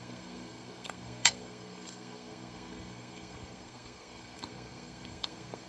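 A metal spoon clinks sharply once against the bowl about one and a half seconds in, with a smaller clink just before it, then faint wet clicks of chewing. A steady low hum runs underneath.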